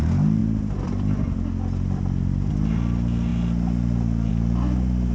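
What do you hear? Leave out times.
Rock-crawler buggy engine running at low revs, its pitch rising and falling with the throttle as it crawls over rock, with a few sharp knocks from the rig.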